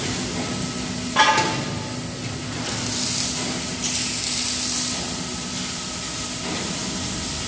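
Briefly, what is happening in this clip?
Hydraulic coil loading car of a 7-ton decoiler. The hydraulic power unit hums steadily while the car's lift platform lowers.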